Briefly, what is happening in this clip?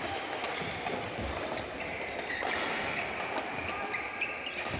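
Badminton doubles rally.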